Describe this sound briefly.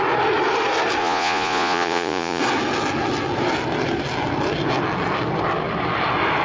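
McDonnell Douglas F/A-18C Hornet fighter's twin General Electric F404 turbofans: loud, steady jet noise as the aircraft pulls through a high-g display manoeuvre.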